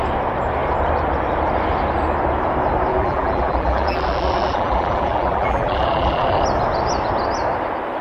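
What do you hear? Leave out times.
Steady outdoor rumble and hiss, like distant traffic.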